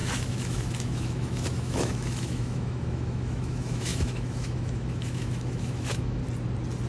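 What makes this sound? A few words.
sushi mat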